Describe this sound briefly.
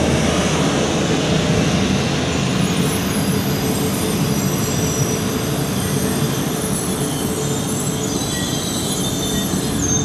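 An E4 series Max double-decker Shinkansen rolls slowly past with a steady rumble of wheels and running gear.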